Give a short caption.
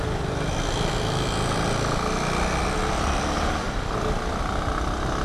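Bajaj Avenger cruiser's single-cylinder engine running at a steady riding speed, under a constant rush of road and wind noise.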